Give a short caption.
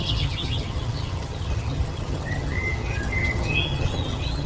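A small songbird sings short, chirpy warbling phrases.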